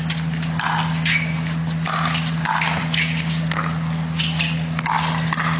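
Pickleball paddles hitting a hard plastic ball back and forth in a fast rally: a run of sharp pops, roughly two a second and unevenly spaced, over a steady low hum.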